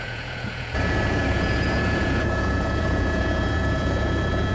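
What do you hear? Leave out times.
Helicopter turbine engine running with a steady high whine over the low drone of the rotor, heard from inside the cockpit.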